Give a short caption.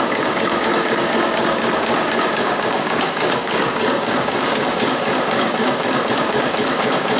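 Stuart Turner 5A single-cylinder model steam engine running on compressed air, its exhaust puffing in a steady, even beat with a light hiss of air.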